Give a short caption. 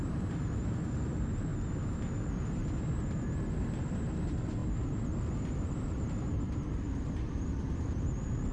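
Wind rushing over the microphone at road speed, with the KTM RC 390's single-cylinder engine running steadily underneath. A thin high whistle wavers above it.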